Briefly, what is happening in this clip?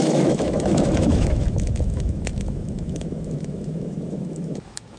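Log campfire burning.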